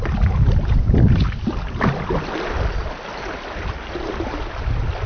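Water washing and splashing against a kayak hull as it moves through the water, with wind buffeting the microphone as an uneven low rumble.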